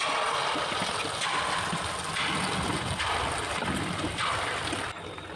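Malpua batter deep-frying in hot oil in a pan, a steady sizzle that swells about once a second and cuts off abruptly near the end.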